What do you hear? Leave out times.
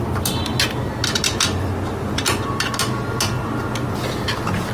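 Irregular light metallic clicks and taps as bolts and parts are handled on a small scooter engine's mount, a few of them ringing briefly.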